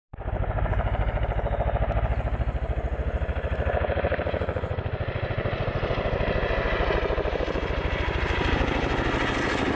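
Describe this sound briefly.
Boeing CH-47 Chinook tandem-rotor helicopter flying low overhead: a fast, steady rotor thump under a turbine whine.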